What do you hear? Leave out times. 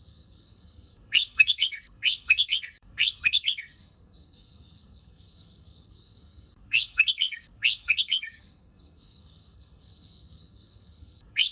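Red-whiskered bulbul singing.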